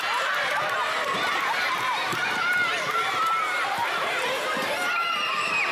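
Many children shouting and cheering at once, a dense, steady mix of high voices. Under it are the footsteps of a child running on the wooden court.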